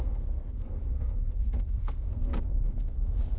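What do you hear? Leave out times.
Ford F-150 Lightning electric pickup driving: a steady low rumble of tyre and wind noise with no engine note, broken by a few short sharp knocks.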